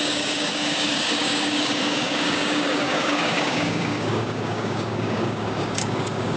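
GAZ-13 Chaika limousine's V8 driving along a road: steady engine and tyre noise, settling into a deeper steady drone about halfway through.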